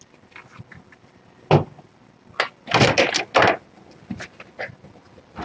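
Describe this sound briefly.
Scattered knocks, clicks and clatter of objects being handled.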